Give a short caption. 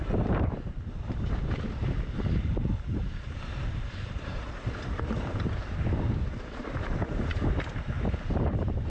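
Wind buffeting an action camera's microphone as a mountain bike rides fast down rough singletrack, over a continuous rumble with scattered knocks and rattles from the bike on the trail.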